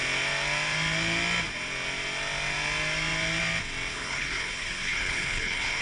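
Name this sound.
race car engine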